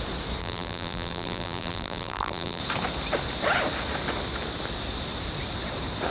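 Steady high-pitched chorus of insects, with a few short crunching scuffs close by, about two and three and a half seconds in.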